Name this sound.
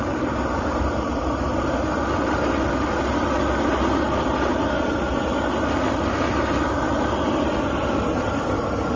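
propane torch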